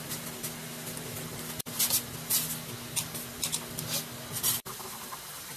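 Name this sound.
tableware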